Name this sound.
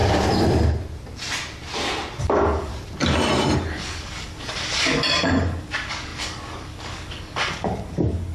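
wood lathe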